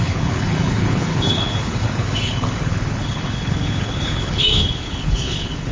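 Street traffic on a waterlogged road: a steady low rumble of engines, with several short, high-pitched horn beeps, the loudest a little over four and a half seconds in.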